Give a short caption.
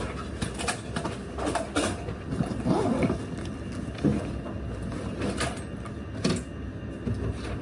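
Handling sounds of packing a backpack and moving things on a desk and shelf: scattered knocks, clatters and rustles of books, a plastic bottle and a bag, over a steady low rumble.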